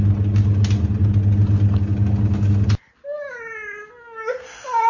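A small electric motor hums steadily for about three seconds and cuts off abruptly. Then a toddler cries, wailing calls that rise and fall in pitch.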